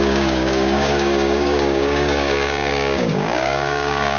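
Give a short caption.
Unlimited-class side-by-side race buggy's engine revving hard as it climbs.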